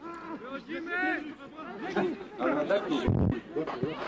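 Footballers' shouts and calls across a grass pitch, several voices in short bursts, with a dull low thump a little over three seconds in.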